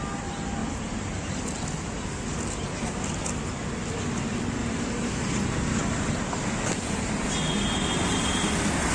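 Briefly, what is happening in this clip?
Steady road traffic noise from a highway.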